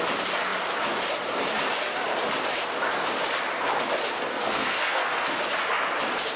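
Rotary-shear cut-to-length line running, thin steel sheet being fed through and cut to length by the servo-driven rotary shear: a steady, loud machine clatter.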